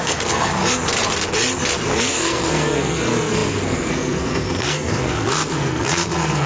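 Mercedes-AMG C63 S's twin-turbo V8 being revved repeatedly while parked, the pitch rising and falling with each blip, with sharp cracks mixed in.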